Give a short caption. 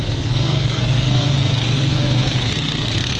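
Honda Rancher 420 ATV's engine running steadily at low speed as it crawls through mud and shallow water, with a steady hiss over the engine note.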